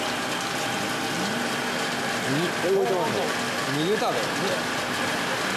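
Steady running noise of fish-processing machinery, with a man's voice speaking briefly about halfway through.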